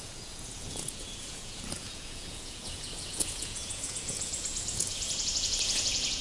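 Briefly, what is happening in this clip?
Woodland ambience over a low rumble, with scattered soft clicks and rustles.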